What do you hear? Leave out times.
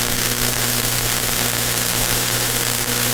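Steady electrical mains hum, a low buzz with a few steady higher tones, under a faint even hiss.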